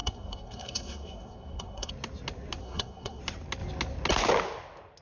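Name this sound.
pistol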